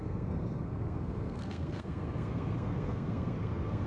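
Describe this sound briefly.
Steady road and engine noise heard from inside a car cruising at highway speed.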